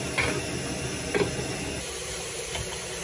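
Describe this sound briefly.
A tap runs steadily into a stainless-steel kitchen sink, with sharp clinks and knocks of metal pots and bowls being handled during washing.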